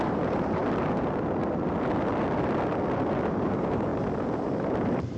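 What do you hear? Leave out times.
Wind blowing across the microphone, with small waves washing up onto a sandy beach.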